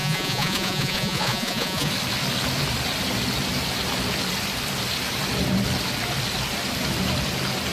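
Small fish frying in hot oil in a wok, a steady sizzle, with one sharp click about one and a half seconds in.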